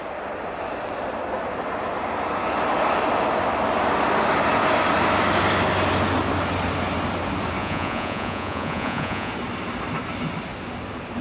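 DB class 218 diesel-hydraulic locomotive hauling double-deck coaches past at speed. The diesel engine and the wheels on the rails grow louder and peak about three to six seconds in, then the clatter of the coaches slowly fades.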